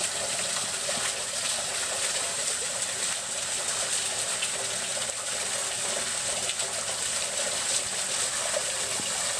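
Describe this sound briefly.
Water from a wishing-well fountain pouring steadily out of a stone bucket and splashing through a metal grate into the basin.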